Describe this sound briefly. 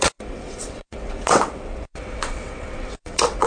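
Fingers tapping on fidget toys and paper over a wooden floor.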